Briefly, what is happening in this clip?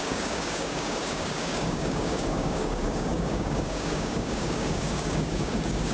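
Heavy thunderstorm rain falling steadily, with wind buffeting the microphone.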